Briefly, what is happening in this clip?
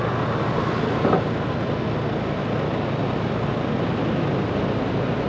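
Steady traffic and road noise heard while travelling along a busy city avenue.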